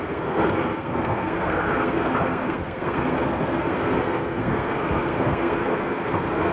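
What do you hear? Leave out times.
Inline skate wheels rolling on asphalt close to the microphone: a steady rolling noise with a low hum, swelling slightly as the skater pushes.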